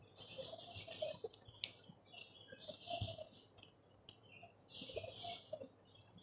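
Fingers peeling the thin skin off a boiled jackfruit seed: faint, irregular crackling with a few sharp clicks.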